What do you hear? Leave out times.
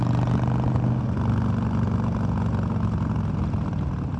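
2005 Harley-Davidson Sportster XL1200R's 1200 cc V-twin engine running loud.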